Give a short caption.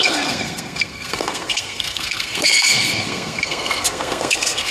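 Tennis rally on a hard court: racquet-on-ball strikes and ball bounces at a steady back-and-forth pace, a player's grunt falling in pitch on every other shot, and brief shoe squeaks.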